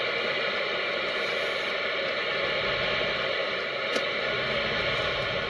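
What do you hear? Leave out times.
Steady in-cabin road noise of a car moving slowly in heavy highway traffic, an even hiss.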